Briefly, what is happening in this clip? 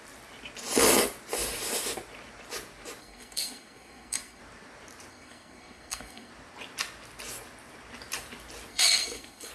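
A person eating noodles from a stainless steel bowl with metal chopsticks: scattered light clinks and scrapes of the chopsticks against the bowl.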